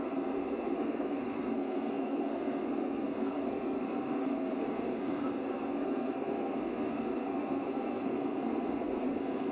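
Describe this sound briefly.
Small homemade foundry furnace running at melting heat with aluminum strips in its crucible: a steady, unbroken drone.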